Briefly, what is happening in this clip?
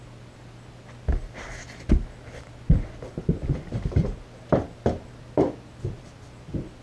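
Handling noise from a camera being moved and set down on a carpeted floor: a stretch of scraping and rustling.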